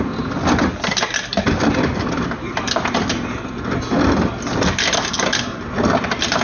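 Refrigerator door ice dispenser running, with a dense, irregular clatter of ice coming down the chute. It cuts off abruptly near the end.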